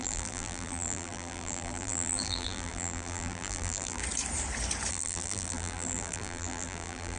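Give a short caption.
Small birds chirping over and over, with a few short bursts of water splashing from a dachshund swimming in a shallow pond.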